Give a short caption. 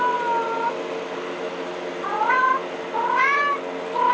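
Recorded kitten meows played through a phone's speaker.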